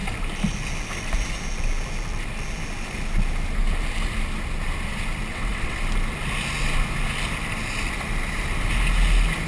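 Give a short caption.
Outboard motor on a rigid inflatable boat running underway, with wind buffeting the microphone and water rushing past the hull.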